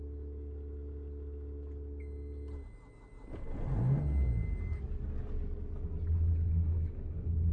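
A sailboat's inboard engine being started at the helm panel: a steady hum stops about two and a half seconds in, a high warning beep from the panel sounds for about three seconds, and the engine catches about three and a half seconds in and runs with an uneven low pulse.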